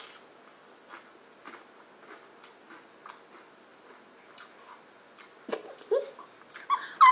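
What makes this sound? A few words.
potato chip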